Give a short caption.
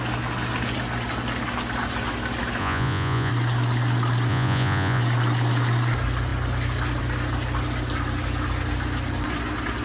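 Arctic Spas Fox hot tub with its jet pumps running: water churning and bubbling over a steady low motor hum. The level steps up and down several times.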